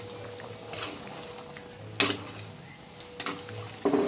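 Thick curry gravy simmering in an aluminium pot, with a few separate plops of bubbles bursting about a second apart, then a steel ladle stirring through it near the end.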